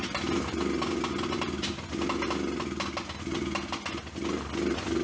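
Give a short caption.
Kawasaki four-wheeler's four-stroke engine running on its own just after its first start following a home-built top-end rebuild.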